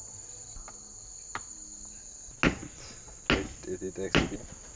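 Three sharp knocks, a little under a second apart, like chopping or hammering, over a steady high chirring of crickets.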